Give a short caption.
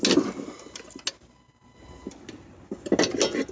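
Several irregular clinks and knocks of an aluminium heater core and its metal tubes being handled and set against a car's floor pan.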